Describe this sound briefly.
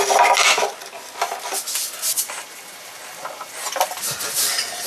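Irregular knocks and clatter of wooden furniture parts and metal bar clamps being handled during assembly, with a few sharper knocks.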